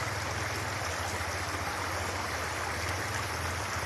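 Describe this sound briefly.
Shallow rocky mountain stream running over stones, a steady rush of water.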